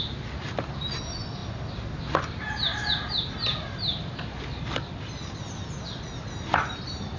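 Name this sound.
kitchen knife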